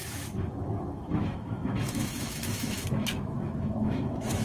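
Radio-controlled Lego Technic crawler crane running on its plastic tracks over concrete: a steady, rough mechanical rattle of tracks, gears and motors, with a few sharp clicks.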